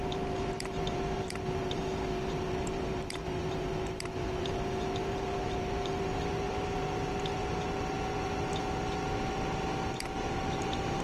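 Computer mouse clicking six separate times, sharp single clicks in two clusters, over a steady electrical hum with a faint drawn-out whine.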